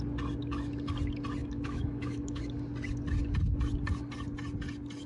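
Small brush sweeping wet gold concentrates across a plastic finishing tray under a thin flow of water: a quick, regular scrubbing about four strokes a second over a steady low hum. One dull thump comes about three and a half seconds in.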